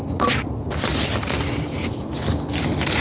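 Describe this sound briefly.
Guava leaves and twigs rustling and brushing close to the microphone as the camera is pushed through the branches.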